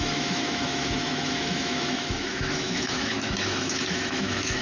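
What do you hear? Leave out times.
Chunks of raw pork sizzling as they sear in hot oil in an enamelled cast-iron pot, with a wooden spatula clacking against the pot as they are stirred.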